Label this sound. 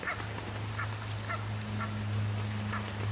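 goose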